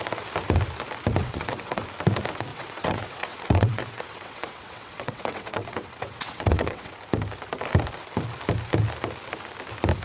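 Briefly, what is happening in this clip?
Steady rain hissing.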